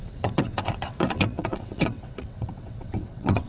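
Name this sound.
spanner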